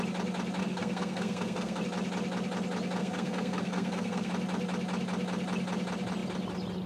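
Narrowboat's air-cooled Lister diesel engine running steadily at low cruising revs, with an even, regular chugging beat.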